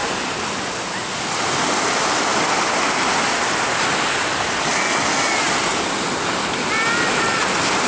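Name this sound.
ocean waves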